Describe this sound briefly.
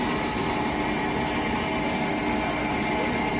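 An engine running steadily at a constant speed, an even drone with a few steady tones and no change in pitch or level.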